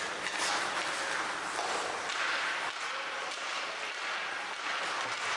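Steady crowd noise in an ice hockey arena during play: a dense wash of many voices at a constant level.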